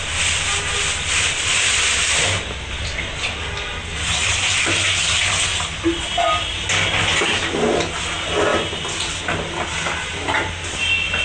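Bare hands mixing raw cut taro stolons, jackfruit seeds and spice pastes with mustard oil in an aluminium pan: wet rustling and squishing with small knocks against the pan, and one sharp click about six and a half seconds in.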